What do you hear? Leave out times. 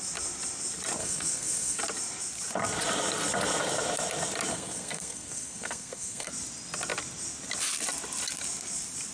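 Socket ratchet wrench clicking as it turns the adjusting nut of a new rear brake cable at a scooter's drum brake arm, tightening the cable.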